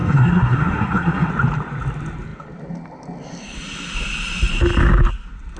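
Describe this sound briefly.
Scuba regulator breathing heard underwater: a hissing inhale through the demand valve.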